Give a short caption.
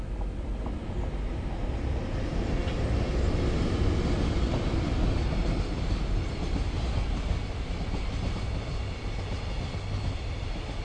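JR Freight EH500 electric locomotive arriving with a long container freight train. The flat wagons roll past in a steady heavy rumble with the clickety-clack of wheels over rail joints.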